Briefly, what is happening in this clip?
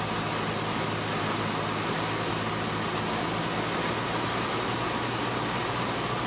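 Cessna 150's four-cylinder Continental O-200 engine and propeller running at a steady drone, heard inside the cockpit with a broad rush of air noise.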